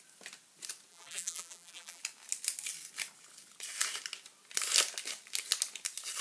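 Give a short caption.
Sticker packet wrapper being crinkled and torn open by hand.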